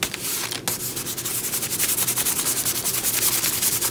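Hand rubbing quickly back and forth over paper on a collage journal page, smoothing a glued-down piece flat: a faint, fast, even swishing of skin on paper.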